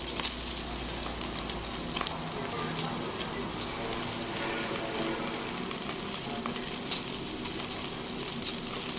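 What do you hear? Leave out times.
Meat skewers sizzling and crackling on a smokeless charcoal grill, with scattered sharp pops.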